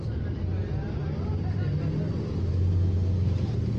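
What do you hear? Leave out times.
Inside a 2007 New Flyer D40LFR diesel city bus under way.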